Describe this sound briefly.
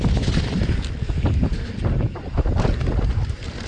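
Enduro dirt bike running through mud, its engine rumble mixed with wind buffeting the microphone and many irregular knocks and pops.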